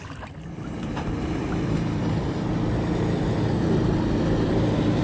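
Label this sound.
engine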